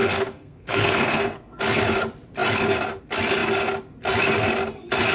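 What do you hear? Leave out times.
Electric mini food chopper chopping peeled garlic cloves.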